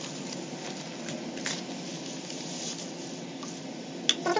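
Spoon stirring sugar into hot tea in a glass jar: faint liquid swirling, with a few light knocks of the spoon against the glass.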